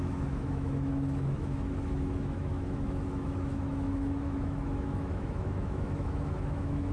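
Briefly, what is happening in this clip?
Old school bus's engine running at a steady freeway cruise through a straight-pipe exhaust, heard from inside the cab with road rumble.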